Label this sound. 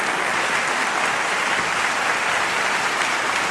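audience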